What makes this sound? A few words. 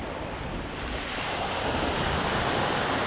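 ocean waves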